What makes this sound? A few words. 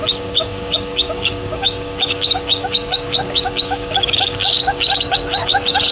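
animal calls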